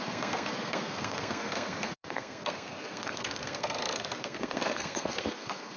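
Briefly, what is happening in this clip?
Winter outdoor ambience: dense crackling over a steady rush of wind and rustling trees.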